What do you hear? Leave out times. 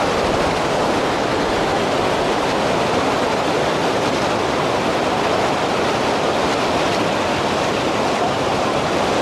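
Steady rushing of river rapids pouring over flat rock shelves, a dense even hiss of water.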